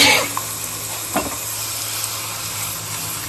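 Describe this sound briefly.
Garlic and cashews frying in hot oil in a small saucepan, a steady low sizzle. A few sharp knocks of a utensil on the pan cut through it.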